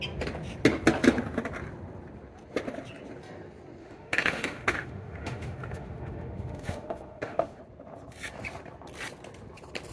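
Skateboard on a concrete bowl: scattered sharp clacks and knocks of the board, with a few short louder bursts around half a second in and again about four seconds in.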